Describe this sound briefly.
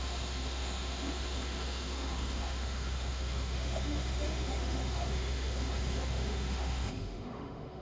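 Compressed-air hissing from an automatic mattress-protector sewing machine.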